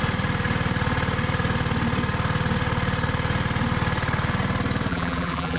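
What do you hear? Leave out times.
Pump boat's engine running steadily while under way, with water rushing along the hull.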